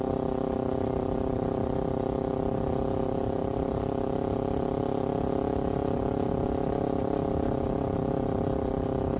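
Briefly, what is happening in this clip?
Motorcycle engine running at a steady pitch.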